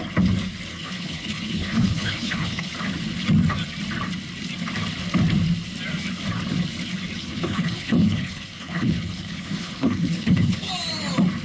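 Outrigger canoe under way with the crew paddling hard: water rushing and splashing along the hull and outrigger, surging about once a second with the paddle strokes.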